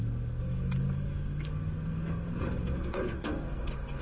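Two sharp metallic clicks about three seconds in, a third of a second apart, from the truck's door latch as the door is opened, after a few lighter ticks. A low hum that slowly rises in pitch runs underneath.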